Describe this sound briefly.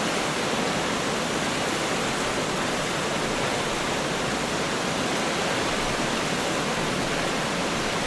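Steady rush of water from a rocky stream running over small cascades and falls.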